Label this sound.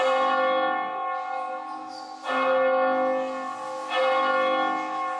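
church bell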